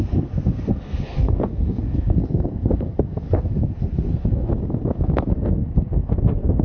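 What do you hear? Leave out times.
Wind buffeting an action camera's microphone: a loud, gusting low rumble with many small crackles and knocks through it.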